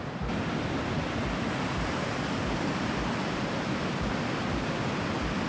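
Loud, steady rush of water pouring over a dam spillway and churning into white water below, growing fuller and brighter about half a second in.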